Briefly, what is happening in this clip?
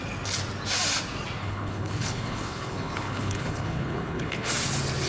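A person slurping saucy instant noodles in several slurps.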